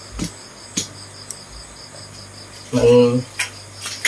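A cricket chirping in a fast, even pulse that runs throughout, with two faint clicks in the first second.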